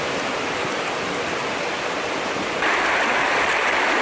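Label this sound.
river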